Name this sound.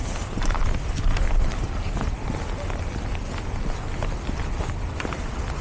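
footsteps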